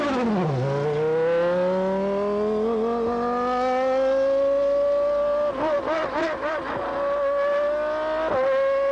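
Stewart SF1 Formula One car's Ford V10 pulling away on its maiden shakedown run: the engine note drops low just after half a second in, then climbs steadily for several seconds as the car accelerates. Later the note wavers and dips sharply near the end before rising again.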